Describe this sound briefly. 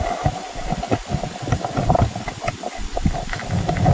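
Muffled underwater noise through a camera housing: irregular low thumps and rumbles with a faint steady whine.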